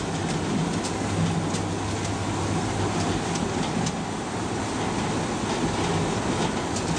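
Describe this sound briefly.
Industrial apple washing and polishing machine running: steady mechanical noise from its geared drive motors and rollers with a low hum, water spraying from the nozzles, and apples knocking as they tumble out onto the conveyor belt.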